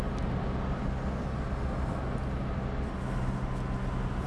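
Pickup truck driving at steady speed, heard from inside the cabin: a steady engine and road hum with a steady low drone that becomes plainer about three seconds in.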